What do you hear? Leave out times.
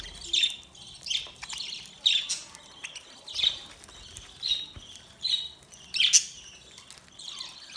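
A flock of budgerigars chirping and chattering, many short high calls overlapping.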